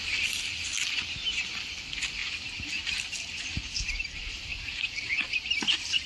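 Footsteps on a dirt path, irregular light ticks and scuffs, over outdoor ambience with a faint high chirping in the background.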